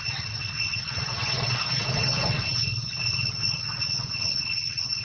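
Insects droning steadily in several high unbroken tones over a low steady rumble.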